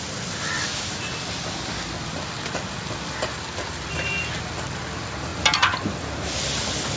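Water sizzling and hissing on a hot flat griddle as it is wiped with a wet cloth, over a steady low rumble. The hiss dies down midway, a short clatter comes about five seconds in, and the sizzle rises again as the plate steams off water near the end.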